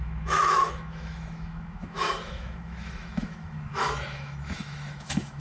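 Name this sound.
breathing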